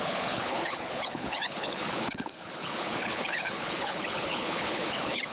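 Rushing river whitewater splashing against the bow of a plastic kayak, heard close through a bow-mounted camera, dipping briefly about halfway through. Clusters of short, high chirping notes come and go several times over the water noise.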